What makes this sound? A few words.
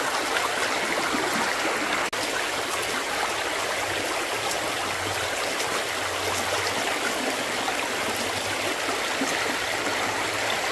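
running water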